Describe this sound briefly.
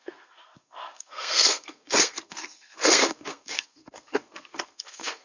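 Close-miked eating of miso vegetable ramen.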